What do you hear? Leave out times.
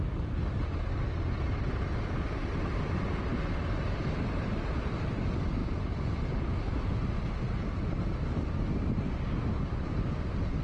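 Motorcycle on the move: the engine runs under a steady, heavy rush of wind over the microphone.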